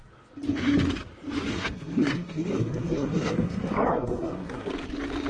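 Laotie ES19 electric scooter under throttle: a steady motor whine that wavers in pitch as speed changes, with knocks and rattles as it rolls up a wooden ramp and over boardwalk planks. A short noisy swell about four seconds in.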